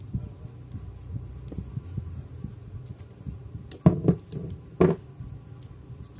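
Scissors cutting through folded origami paper with quiet handling and snipping, then two sharp knocks about a second apart as the scissors are put down on a plastic-covered table.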